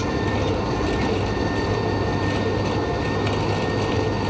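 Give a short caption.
John Deere 6110R tractor's diesel engine running steadily under load while pulling a New Holland H7230 disc mower-conditioner through standing hay. Close to the mower, its spinning cutterbar and drive add a steady whine over the engine's rumble.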